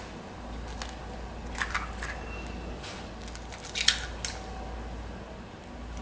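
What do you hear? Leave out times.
Kitchen scissors snipping kimchi in a glass bowl.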